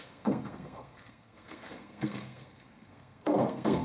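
Handling noises as dry argile clay is scooped from a plastic bucket: a few faint scrapes and knocks, then two sharp, louder scrapes about half a second apart near the end.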